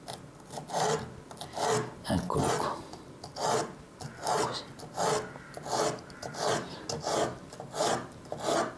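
A kitchen knife slicing a bell pepper into sticks on a cutting board: a steady series of short, soft cuts, roughly one every half second to a second.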